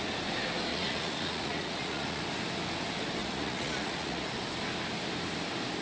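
Steady low rumble and hum of a large indoor arena, with faint distant voices of people.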